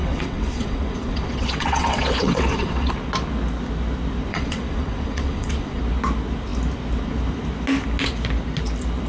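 Beer poured from a can into a glass mug, with scattered light clicks and clinks and two sharp knocks about two-thirds of the way through.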